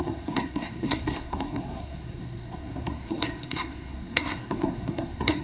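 Soldering iron tip working over fluxed connector pads on a flex cable, tinning them. It makes faint, irregular small clicks and scraping ticks, a few a second.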